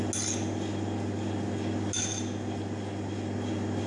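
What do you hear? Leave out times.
Spoon clinking and scraping against a small bowl and a frying pan as an egg mixture is spooned into the pan.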